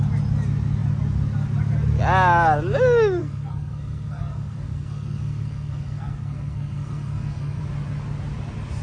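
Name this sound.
car engine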